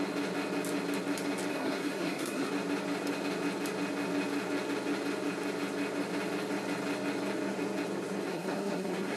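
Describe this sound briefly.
Metal lathe running at its slowest speed while power-tapping a half-inch UNF thread with a tapping head, a steady motor and gear hum.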